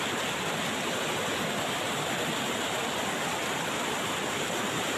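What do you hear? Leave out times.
Rocky mountain river rushing steadily over stones in shallow rapids and small cascades.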